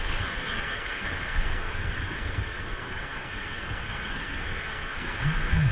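Steady rush of river water around the raft, an even hiss with a low uneven rumble underneath.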